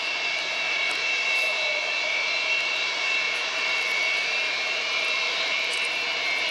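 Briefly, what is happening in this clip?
Antonov An-225 Mriya's six Progress D-18T turbofan engines running at taxi power as the aircraft taxis close by: a loud, steady jet whine with a high tone over a continuous rush.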